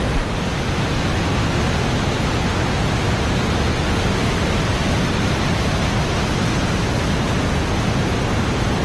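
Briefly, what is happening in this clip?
Rushing whitewater of a mountain waterfall and cascading creek, heard up close as a loud, steady, unbroken rush; the creek is running high with melting snow.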